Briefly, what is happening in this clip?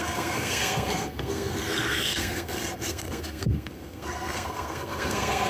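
Scratch-off lottery ticket being scratched, its coating rasped off in repeated back-and-forth strokes.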